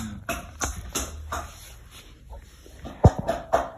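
Cardboard tube being handled and set down on a hard floor: a run of short scrapes and soft knocks, then a louder thump a little past three seconds in and a few clicks.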